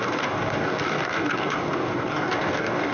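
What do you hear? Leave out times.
HO scale model freight train rolling past on its track: a steady whirring clatter of small metal wheels on the rails, with fast fine ticking and a faint steady whine.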